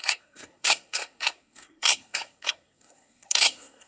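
A group of children doing a drill routine, striking in unison: a rhythmic run of sharp clacks, about two or three a second, with a short pause near three seconds in.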